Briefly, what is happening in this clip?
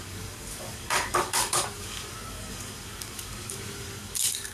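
Eggshell cracked against a ceramic bowl.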